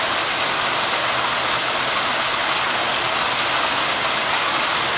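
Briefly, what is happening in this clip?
Steady rushing splash of water pouring into a pool from a shower cascade.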